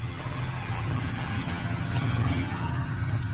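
Mitsubishi Pajero SUV's engine running as it drives past close by: a low steady hum that swells to its loudest a little past halfway, then eases off.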